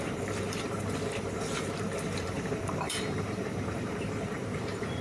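A hand squeezing and mixing sliced onions with oil and ground spices in a non-stick frying pan. A single sharp clink against the pan comes about three seconds in.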